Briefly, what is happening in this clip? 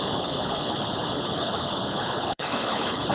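Robotic MIG welding arcs crackling and hissing on a car chassis line, with steady factory machine noise behind.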